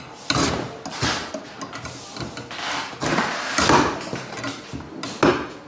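Stainless-steel lever coconut cutter slicing the top off a green tender coconut: several rough cutting strokes and knocks as the blade is worked down through the husk, the sharpest about three and a half seconds in and another about a second and a half later.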